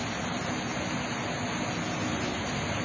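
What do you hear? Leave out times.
Heavy monsoon rain makes a steady hiss, with engines of vehicles driving through a flooded road.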